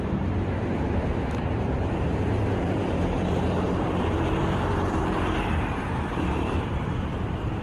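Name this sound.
traffic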